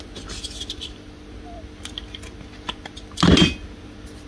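Small metal clicks as a steel connecting rod is handled, with one louder metallic clank about two thirds of the way through, over a faint steady hum.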